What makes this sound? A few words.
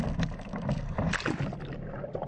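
splashing water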